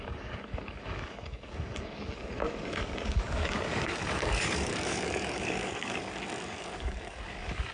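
Mountain bike rolling over a rocky dirt trail: steady crunch and rattle of tyres on dirt and stones, with two sharp knocks, one a little under two and a half seconds in and one about three and a half seconds in.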